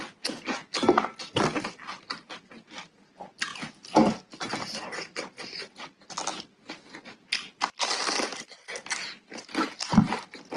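Close-miked chewing of raw cabbage leaf and noodle soup: many crisp crunches and wet mouth clicks in an uneven run.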